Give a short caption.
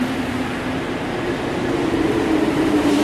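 Driverless, rubber-tyred Paris Métro Line 14 train pulling away after releasing its brakes: a steady running rumble under a motor whine that climbs slowly in pitch as it gathers speed.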